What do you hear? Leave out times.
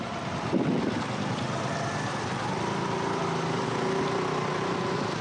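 Motor scooter engine running steadily while riding along a road, with wind and road noise.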